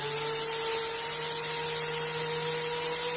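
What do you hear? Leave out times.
Brushless drone motor spinning a 3D-printed tri-blade toroidal propeller on a thrust test stand.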